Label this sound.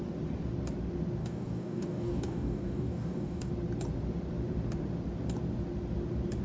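computer mouse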